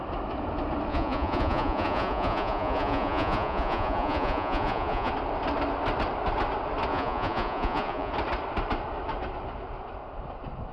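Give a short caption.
Passenger train hauled by an electric locomotive passing close by. It grows louder.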